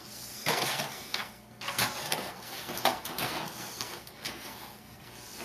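Handling noise from a foam model airplane being turned and held on a work table: irregular rustling with several light clicks and knocks.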